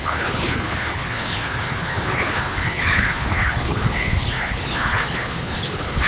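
Birds calling repeatedly: short, separate harsh calls every half second to a second, over low steady outdoor background noise.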